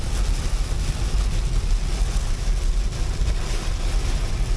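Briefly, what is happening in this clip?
Heavy rain on the roof and windscreen of a moving Nissan Patrol, heard from inside the cabin, over a loud, steady deep rumble of tyres and engine on a wet dirt road.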